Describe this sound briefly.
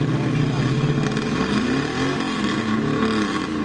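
Dodge pickup truck's engine revving hard as it drives through a mud bog pit, its pitch rising and falling repeatedly with the throttle.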